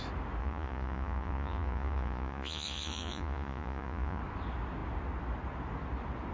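A squirrel calling from a tree trunk: two short, harsh calls about three seconds apart, the first right at the start, over a steady low rumble.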